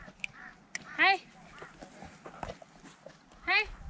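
Two short, loud animal calls rising in pitch, about two and a half seconds apart, over faint voices.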